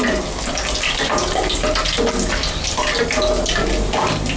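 Dried red chillies frying in hot oil in a pan: a steady crackling sizzle with many small pops, while a wooden spatula stirs them.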